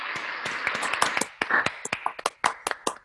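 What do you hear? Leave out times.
Applause heard over a video call.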